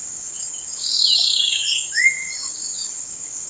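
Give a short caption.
Steady high-pitched drone of insects.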